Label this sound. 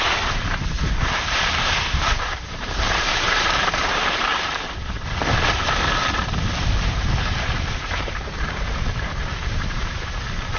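skiing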